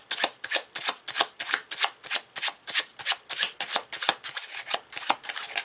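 A deck of cards being shuffled by hand: a quick, regular run of card slaps and clicks, about five a second.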